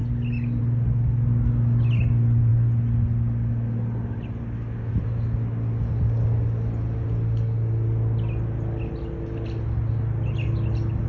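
Budgerigars giving short, sparse chirps over a loud, low, steady droning hum whose higher tones shift about halfway through.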